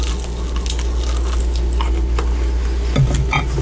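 A person biting and chewing a grilled, sauced chicken wing close to the microphone: soft wet clicks and smacks, with two louder smacks a little after three seconds in. A steady low hum runs underneath.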